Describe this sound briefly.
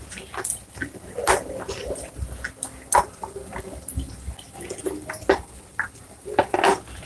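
Flat metal spatula scraping and clinking against a stainless-steel kadai as a thick masala paste is stirred.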